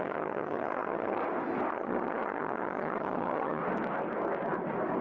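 F-16 Fighting Falcon jet: a loud, steady rush of jet engine noise as it climbs and pulls over the top of a loop.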